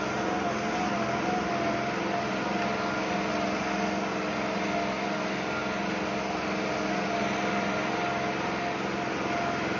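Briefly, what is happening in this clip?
New Holland 5620 tractor's diesel engine running steadily under load while pulling a cultivator through wet soil.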